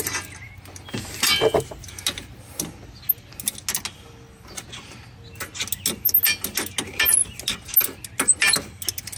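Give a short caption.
Adjustable wrench and hand tools working the threaded outer tie rod end and its jam nut: irregular metal clicks and clinks.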